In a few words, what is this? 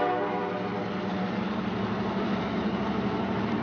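train horn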